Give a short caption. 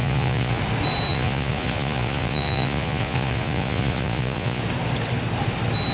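Heavy rain pouring down steadily in a downpour.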